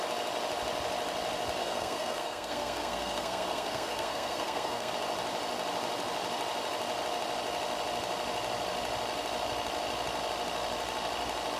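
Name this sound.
belt sander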